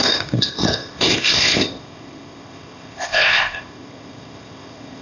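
A swing-top glass jar of almonds being opened: clinks and clatter of the glass lid and wire clasp for about two seconds, then one more short rattle a moment later.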